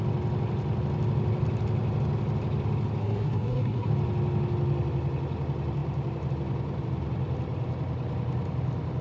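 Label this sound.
bus engine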